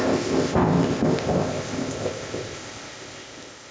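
Thunder rumbling over steady rain, with louder rolls about a second in, the whole storm fading away steadily.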